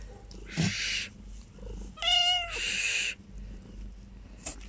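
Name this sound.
cat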